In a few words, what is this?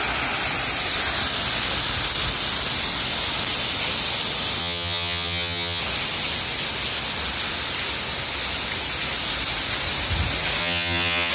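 rain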